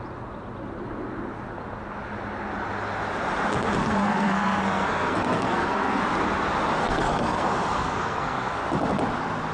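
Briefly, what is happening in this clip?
A road vehicle going by.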